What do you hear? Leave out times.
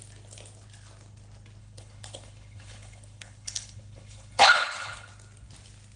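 Macaws feeding from metal trays of seed, with faint scattered clicks and scrapes of beaks in the seed over a steady low hum.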